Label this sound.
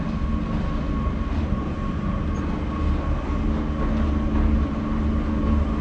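machinery hum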